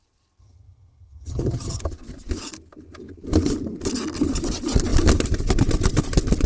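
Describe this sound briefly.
Wings flapping and birds scuffling against the walls and nesting material of a wooden barn owl nest box, close to the microphone, as a barn owl strikes at pigeons.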